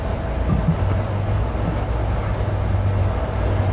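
Steady low hum with a faint thin tone above it and light hiss: room background noise.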